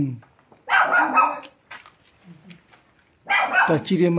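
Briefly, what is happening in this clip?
A dog barking a few times among people's voices.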